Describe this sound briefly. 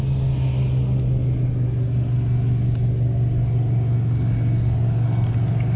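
Steady low hum of the Old Town AutoPilot kayak's built-in electric trolling motor running, heard through the kayak-mounted camera, unchanging throughout.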